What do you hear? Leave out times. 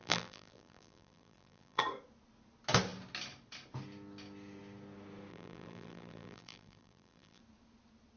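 Kitchen handling sounds: a few knocks and taps as a ceramic mug and milk carton are set down on the counter.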